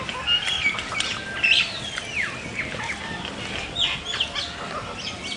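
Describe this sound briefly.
Small birds chirping and calling over and over in quick, varied notes.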